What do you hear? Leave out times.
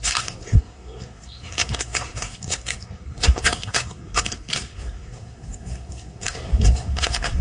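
Irregular sharp crunches, clicks and slaps on wet mud from landed carp flopping and being handled on the line.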